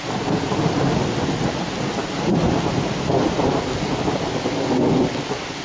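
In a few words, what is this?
thunder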